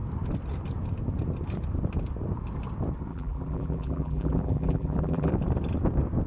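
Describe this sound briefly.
A moving vehicle's road and engine rumble with wind buffeting the microphone, and light rattles and clicks scattered throughout.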